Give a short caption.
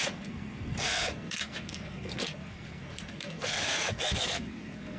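Cordless drill-driver with a socket running in about four short bursts, running down the bolts of a Honda Scoopy's CVT cover, with sharp clicks of socket and metal between the runs.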